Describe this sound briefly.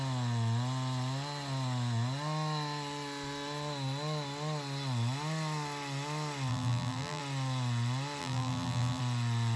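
Two-stroke chainsaw cutting into the trunk of a huge tree. The engine runs steadily.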